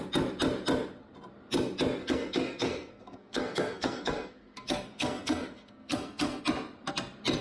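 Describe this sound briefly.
Hobart MIG 140 flux-core welder laying a plug weld into sheet steel over a thick bracket.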